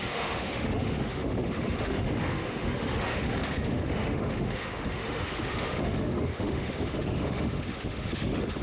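Boeing 777-300ER's GE90-115B turbofan engines at approach power on final, a low jet rumble that swells and fades, with a faint steady hum running through it.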